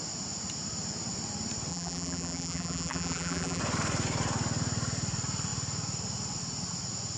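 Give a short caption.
Steady high-pitched insect chorus.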